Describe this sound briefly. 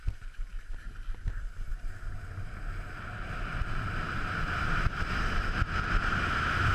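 Wind buffeting the skier's own camera microphone while the skis hiss and scrape over groomed snow.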